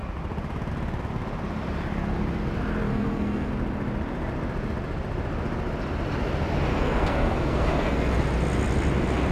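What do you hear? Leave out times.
Motor scooter running as it is ridden along a road, with other traffic going past.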